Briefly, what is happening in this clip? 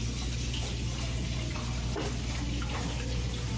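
Kitchen tap running water into a sink.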